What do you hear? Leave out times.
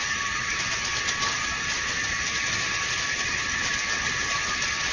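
Japanese incense sparkler (senko hanabi) fizzing with a steady high hiss and fine crackling as it throws sparks.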